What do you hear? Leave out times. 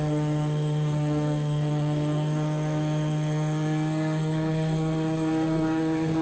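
Electric motor and propeller of a Zazzy RC plane under power in flight.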